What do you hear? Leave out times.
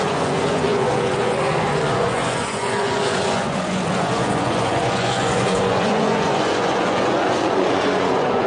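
Super late model stock cars' V8 engines running hard around a short oval track, with several cars close together. The engine pitch rises and falls as they pass and go through the turns.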